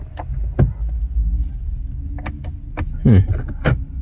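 A few sharp, irregular clicks from a car's dashboard hazard-light switch being pressed, with no flasher ticking after them: the hazards don't come on because the ignition is off.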